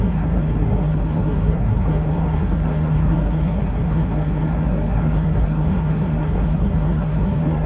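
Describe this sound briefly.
Volvo heavy-haulage truck's diesel engine idling steadily, a constant low hum that neither rises nor falls.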